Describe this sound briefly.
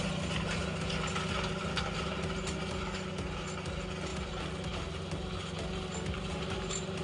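The 9.0-litre six-cylinder turbo diesel of a John Deere 8430 tractor runs hard under load, pulling a 915 V-Ripper subsoiler through the ground.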